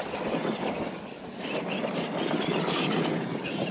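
Radio-controlled monster trucks racing on dirt: electric motors and gear drives whining at full throttle, with tires scrabbling on the dirt and a few sharp knocks.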